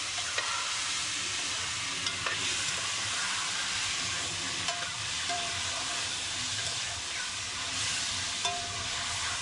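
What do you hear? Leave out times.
Chicken pieces frying in hot oil in a pot: a steady sizzle with scattered small pops and crackles.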